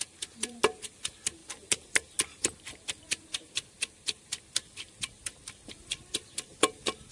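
Wooden pestle pounding pomegranate arils in a clay pot, a steady quick tapping of about three to four strokes a second with a few harder knocks, crushing the seeds to press out their juice.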